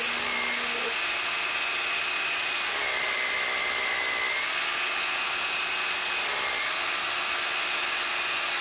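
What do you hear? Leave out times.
Bosch hammer drill boring into a load-bearing wall's footing, running continuously with its whine wavering up and down in pitch.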